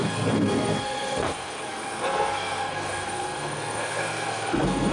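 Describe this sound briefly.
Cordless stick vacuum running steadily with a high motor whine as its floor head is pushed over a rug and a wooden floor.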